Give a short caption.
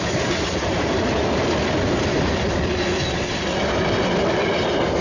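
Freight train cars rolling past close by: a steady rumble of steel wheels on rail with a rhythmic clickety-clack over the rail joints.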